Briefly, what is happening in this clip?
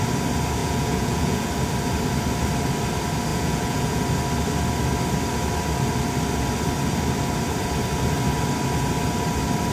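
Steady drone and hiss of a powered-up Challenger 601 business jet's cockpit equipment, with two held whining tones over it.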